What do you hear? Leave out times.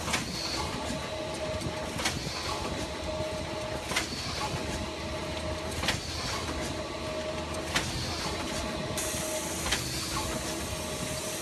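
LX3122 in-mould-cut thermoforming machine running, forming and steel-rule-knife trimming 0.2 mm PET trays.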